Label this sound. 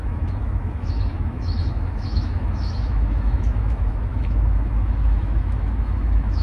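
bird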